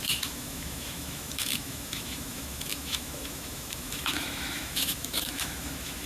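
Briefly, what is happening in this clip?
Appliqué scissors snipping thin glittery canvas vinyl close to the stitching: faint, short snips at irregular intervals.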